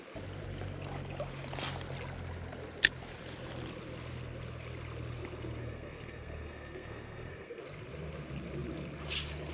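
Small creek flowing, under a steady low hum that drops out briefly about seven and a half seconds in. One sharp click about two and a half seconds in.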